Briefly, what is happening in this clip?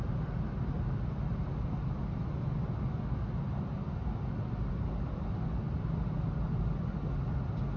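Steady running noise of an E2-series Shinkansen heard inside the passenger car: an even low rumble from the wheels and track with a lighter hiss above it, unchanging throughout.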